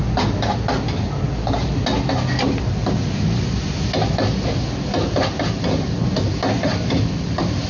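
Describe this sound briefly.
A metal spatula scraping and clanking against a wok in frequent, irregular strokes as noodles are stir-fried, over the steady sizzle of the hot wok.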